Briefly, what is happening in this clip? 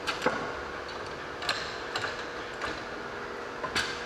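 Irregular sharp knocks and clinks of metal parts as an engine hanging from a shop crane's chains is worked into a car's engine bay by hand, over a steady hum; the knocks come in small clusters.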